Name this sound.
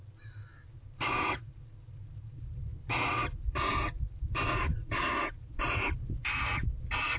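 barn owl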